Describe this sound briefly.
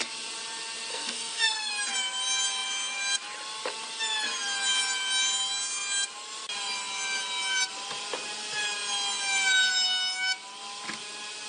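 A cordless impact driver runs in short bursts, driving screws into a wooden chair frame.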